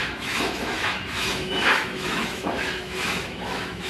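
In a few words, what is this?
wood rubbing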